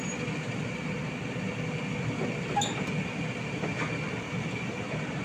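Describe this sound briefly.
SANY crawler crane's diesel engine running steadily at an even pace, a dense low rumble with a thin steady whine over it.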